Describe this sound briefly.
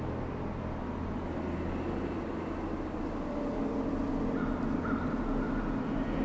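A low, steady rumbling drone with held humming tones, slowly swelling louder.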